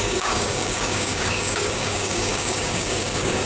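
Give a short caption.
Cut raw crab pieces being mixed with egg and seasoning by a plastic-gloved hand in a steel bowl, with scattered clacks of shell against the bowl.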